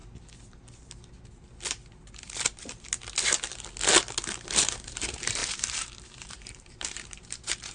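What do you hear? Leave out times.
Foil trading-card pack wrappers crinkling and tearing as packs are ripped open, in irregular bursts, with cards being handled and shuffled in between.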